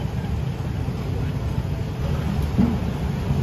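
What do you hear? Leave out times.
Steady low rumble of city street traffic, with no clear single event.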